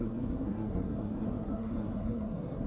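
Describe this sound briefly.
Nissan RB20 straight-six engine heard from inside the car, pulling hard with its pitch climbing.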